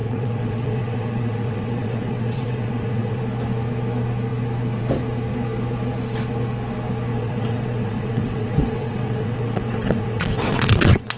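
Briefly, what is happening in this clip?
Steady electric hum of commercial kitchen equipment, a fan-driven cabinet smoker and ventilation, under the handling of a smoked brisket: two sharp knocks.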